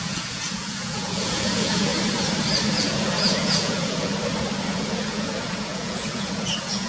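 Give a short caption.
ATR 72-600 turboprop's engines and propellers running with a steady drone as the airliner rolls out along the runway after landing.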